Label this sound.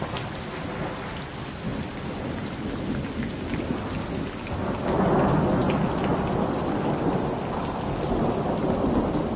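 thunderstorm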